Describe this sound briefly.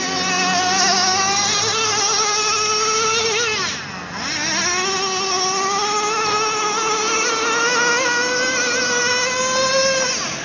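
Traxxas Revo 3.3 nitro RC monster truck's small two-stroke nitro engine running at high revs, its pitch rising and falling with the throttle.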